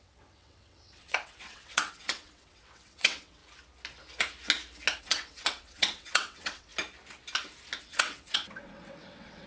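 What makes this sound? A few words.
spoon and bowl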